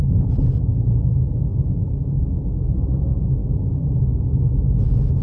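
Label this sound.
car interior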